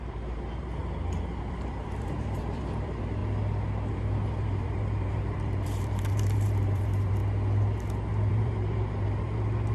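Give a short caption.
A crane's engine running steadily.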